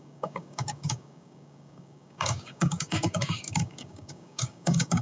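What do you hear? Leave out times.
Typing on a computer keyboard: a few scattered keystrokes.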